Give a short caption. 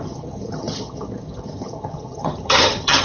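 Metal spoon scraping and knocking against a pot of simmering chicken curry.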